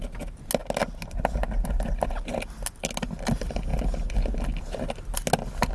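Screws being undone from the plastic housing of a Buildskill corded drill: irregular small clicks, scrapes and rattles of the screwdriver and the drill body being handled.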